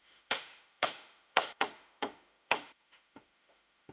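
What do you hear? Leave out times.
Hammer blows on a wooden crossbeam of a timber A-frame.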